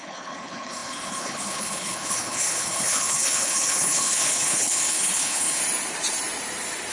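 Freight train rolling past: a steady rumble growing louder to its loudest about three and a half seconds in, then easing slightly as the cars keep going by.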